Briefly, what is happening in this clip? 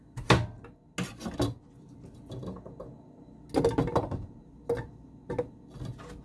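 Kitchen knife chopping carrot on a cutting board and carrot chunks knocking into a blender jar, as carrot juice is prepared.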